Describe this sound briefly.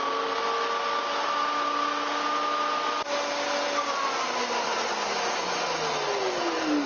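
Festool OF 1400 EQ plunge router with a 1/8-inch downcut spiral bit.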